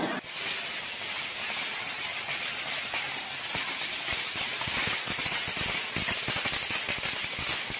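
Fireworks going off on a store shelf: a steady fizzing hiss with rapid crackling pops that runs on without a break.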